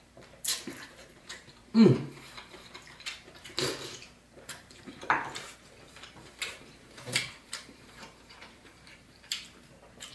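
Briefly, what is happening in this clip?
Close-up eating sounds: chewing and mouth noises, with a spoon and fork clicking against a ceramic bowl now and then, as scattered short clicks and a few brief low mouth sounds.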